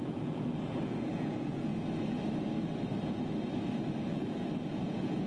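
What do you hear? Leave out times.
Steady cabin noise of a Boeing 777-300ER in descent, heard from a window seat beside its GE90 engine: a dense, even low rumble of engine and airflow with faint steady tones above it.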